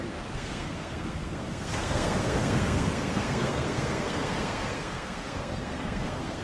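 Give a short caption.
Ocean surf washing onto a beach, with wind buffeting the microphone.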